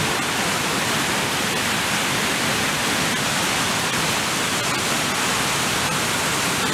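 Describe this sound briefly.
River in flood and a waterfall rushing with swollen rainwater: a steady, unbroken rush of white water.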